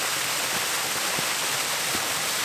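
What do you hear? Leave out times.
Steady rush of water from a small waterfall spilling out of a stone aqueduct wall.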